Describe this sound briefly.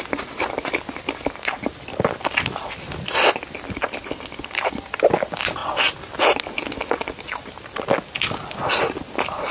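Close-miked eating sounds: chewing and mouth smacks on a mille-crêpe cake with salted-egg-yolk cream and crispy pork floss, with irregular sharp crunches throughout.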